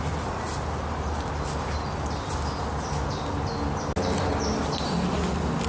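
Woodland ambience: birds chirping in short high notes over a steady outdoor background with a low rumble and scattered small crackles. The background changes abruptly about four seconds in.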